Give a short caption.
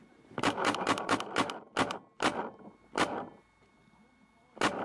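Paintball marker firing: a rapid string of about eight shots.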